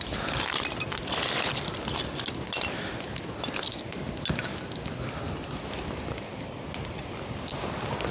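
Wood campfire crackling, with sharp irregular pops from the burning split kindling, the loudest a little under three seconds in. A soft rustle of movement in the first couple of seconds.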